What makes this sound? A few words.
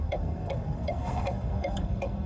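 turn signal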